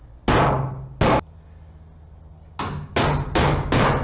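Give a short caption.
Claw hammer nailing a blue plastic electrical box to a wooden wall stud. After a quieter start.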